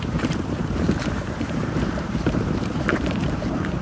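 Wind buffeting the phone's microphone: a steady low rumble with a few faint clicks, as the phone is carried along outdoors.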